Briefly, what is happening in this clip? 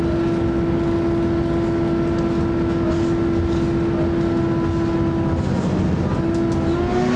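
Diesel railcar running at speed, heard from inside the carriage: a steady engine whine over a constant rumble.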